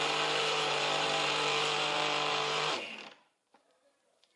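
Electric mixer-grinder running at full speed, grinding roasted dry fruits into a fine powder: a steady motor hum with a hiss. It is switched off a little under three seconds in and winds down briefly.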